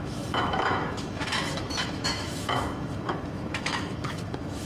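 Crockery and cutlery clinking in scattered light knocks and taps, about a dozen spread irregularly over a few seconds, as in a restaurant being set up.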